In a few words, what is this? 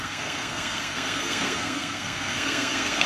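pool water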